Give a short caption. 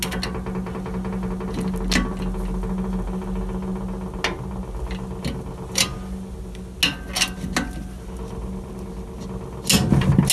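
Metal clicks and knocks of a torque wrench and socket being fitted to and tightened on the cylinder head nuts of a Citroën 2CV flat-twin engine.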